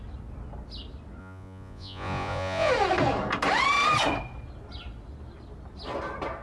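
Small birds chirping in short high notes, a few times and well spaced. About two and a half seconds in comes a louder pitched call lasting about two seconds: it arches up and down, then rises steeply and breaks off.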